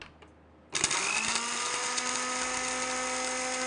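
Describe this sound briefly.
Electric grinder motor with a small dry-grinding jar, pulverising whole cloves, green cardamom, nutmeg and mace.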